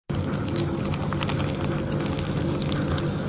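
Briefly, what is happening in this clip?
Plastic piping bag squeezed to pipe whipped cream.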